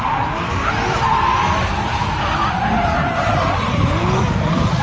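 Drift cars sliding in tandem: engines revving hard, their pitch rising and falling, over steady tyre squeal.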